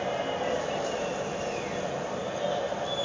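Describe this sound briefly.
Steady crowd noise from a football match broadcast playing on a TV in the background.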